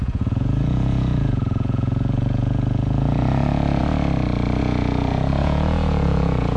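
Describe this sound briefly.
Dirt bike engine running and revving under load.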